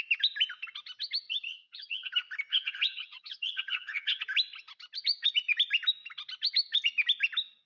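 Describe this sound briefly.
A caged decoy bulbul (merbah) singing.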